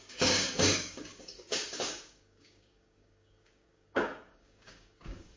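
Kitchen utensils and dishes clattering and knocking on a countertop: a cluster of loud knocks in the first two seconds, then two single knocks near the end.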